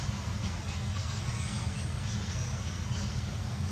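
Outdoor ambience: a steady low rumble, with a few faint, short, high bird chirps.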